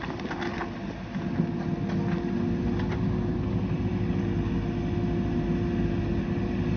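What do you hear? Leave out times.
JCB 4CX backhoe loader's diesel engine running steadily under load while its hydraulics swing and tip the backhoe bucket. The engine note dips briefly a few times, and sharp clanks come now and then.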